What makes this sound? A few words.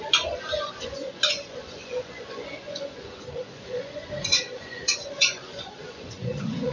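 clicks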